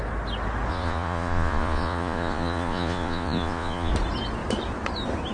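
Small birds chirping in quick short calls, over a low steady outdoor background noise with a few faint clicks.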